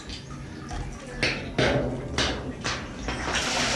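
A few sharp knocks, then a steady rush of water that begins about three and a half seconds in.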